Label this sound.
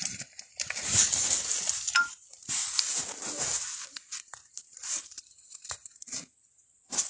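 leaves rustling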